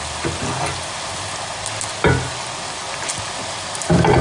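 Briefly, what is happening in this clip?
Potato croquettes deep-frying in hot oil.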